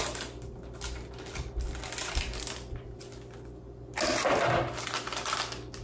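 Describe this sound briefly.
A clear plastic icing bag crinkling and rustling as it is handled, among scattered light taps and clicks.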